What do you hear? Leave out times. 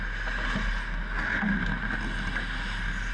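Ice hockey rink ambience: a steady hum and hiss with hockey skates scraping on the ice and a few sharp clacks of sticks and pucks.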